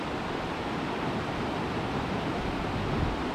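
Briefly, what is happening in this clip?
Mountain river rushing beneath snow and rocks.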